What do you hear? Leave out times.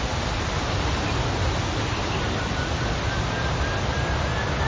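Songbirds calling over a steady rustle of leaves in the wind.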